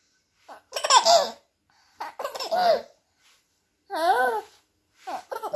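A baby laughing in four short bursts, each under a second long, with pauses between them.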